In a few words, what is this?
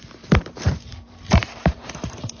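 spray bottle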